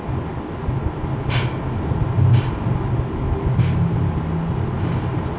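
Low, steady rumble of a car's running engine heard inside the cabin, with a few brief sharp sounds near the start and about one and a half and two and a half seconds in.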